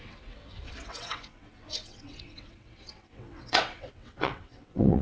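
Water poured into a thick mushroom-and-pea curry in a steel kadai, with a few light clicks of the ladle against the pan and a low thump near the end.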